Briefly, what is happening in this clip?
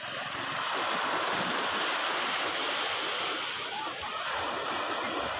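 Sea surf breaking on a sand beach.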